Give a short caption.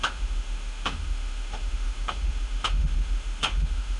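A carpenter striking wood with a hand tool.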